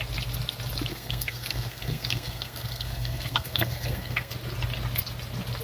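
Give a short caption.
Meat frying in oil in a wok over a wood fire: faint sizzling with scattered pops and crackles, over a steady low hum.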